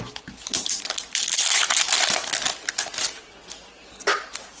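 Crinkling and rustling of plastic packaging as hockey trading cards are handled: a run of quick crackles, densest between about one and two and a half seconds in, with one more near the end.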